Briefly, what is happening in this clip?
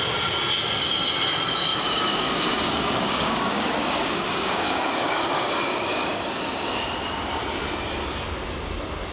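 Four CFM56 turbofan engines of a Boeing E-3F AWACS on a low flypast.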